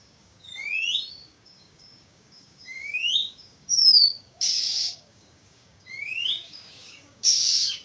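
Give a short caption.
Oriental magpie-robin calling.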